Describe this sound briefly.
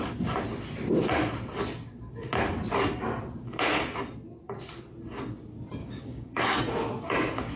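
Kitchen knife chopping red chili peppers on a cutting board: irregular sharp knocks of the blade on the board, some much louder than others.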